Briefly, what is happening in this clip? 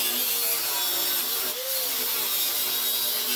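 Angle grinder with a cutoff disc cutting through a steel circular saw blade.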